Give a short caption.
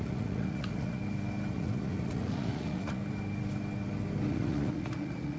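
Electric dough sheeter running, a steady motor hum with a low drone as dough is rolled into thin sheets, with occasional faint clicks.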